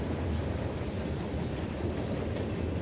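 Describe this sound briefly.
Freight cars of a Union Pacific mixed freight train rolling past on the near track: a steady, loud rumble with wheels clacking over the rail joints.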